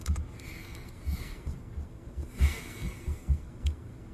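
Dull low taps and knocks carried through a laptop body as its keyboard and trackpad are used, roughly two a second and uneven, with a few light clicks and two soft breathy hisses.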